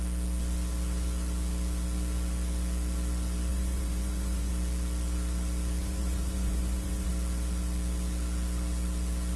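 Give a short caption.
Steady electrical mains hum with a buzzy stack of overtones at an even level, with no game sounds or voices above it.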